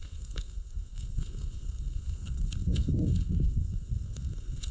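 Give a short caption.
Small wood fire in a cinder-block hearth.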